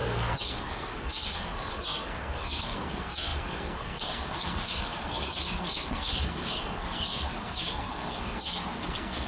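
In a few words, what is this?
bird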